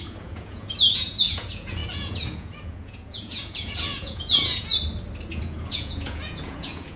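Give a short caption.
A mixed aviary of small finches chirping busily.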